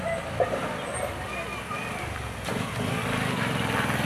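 Small commuter motorcycle's engine running as the bike rides up and pulls to a stop, getting louder about two-thirds of the way through.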